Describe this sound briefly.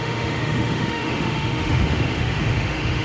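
Ford F650 digger derrick truck running steadily.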